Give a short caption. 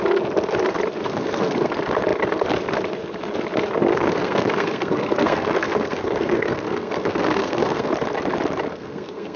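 Downhill mountain bike running fast over a loose gravel trail: a constant rush of tyre and gravel noise with frequent rattles and knocks from the bike over bumps, and wind on the microphone.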